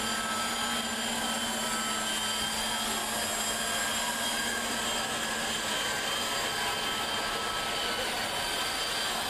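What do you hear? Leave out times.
Steady, unbroken mechanical drone of a cruise ship's deck machinery, with a low hum and several thin, steady whining tones above it.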